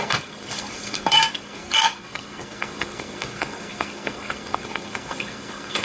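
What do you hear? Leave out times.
Small plastic clicks and taps from crafting handling.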